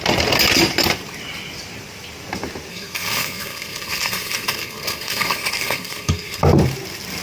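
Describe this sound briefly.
Plastic bag crinkling and rustling as food is squeezed out of it into a stainless steel bowl.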